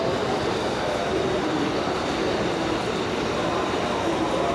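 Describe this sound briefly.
Twilight Express sleeper train running on the rails, heard from inside the car: a steady low rumble with scattered clicks and knocks from the track.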